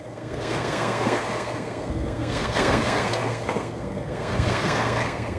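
Water rushing and splashing along the hull of a moving yacht, rising and falling in surges every couple of seconds, with wind on the microphone and a steady low drone underneath.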